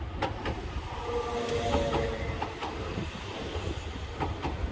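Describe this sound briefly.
Two coupled Appenzeller Bahnen Stadler 'Walzer' electric multiple units running slowly past at close range: a low rolling rumble, with the wheels clicking over points and rail joints and whining tones that slowly shift in pitch.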